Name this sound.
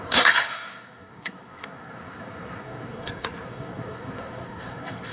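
air rifle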